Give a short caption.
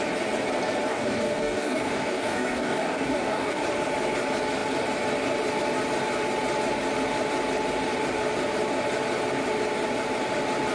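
Dry offset cup printing machine running steadily: a continuous mechanical hum with several steady tones over a haze of machine noise.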